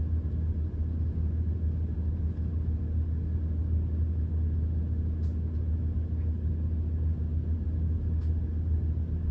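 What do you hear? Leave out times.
Steady low rumble of a Class 170 Turbostar diesel multiple unit's underfloor diesel engine, heard from inside the passenger saloon. A faint steady whine sits above it, and a few light clicks come through.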